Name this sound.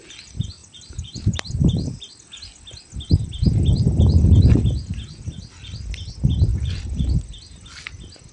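wind, bird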